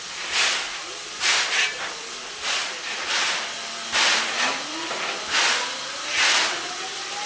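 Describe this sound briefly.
JNR C11 2-6-4 tank steam locomotive pulling away slowly.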